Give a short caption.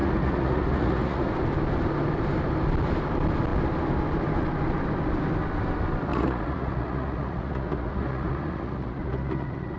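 2010 Triumph Bonneville T100's parallel-twin engine running while riding.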